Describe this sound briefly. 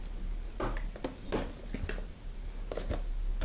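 Handling sounds on a table: a few light knocks and taps as a hatchet, a booklet and a box are picked up and set down.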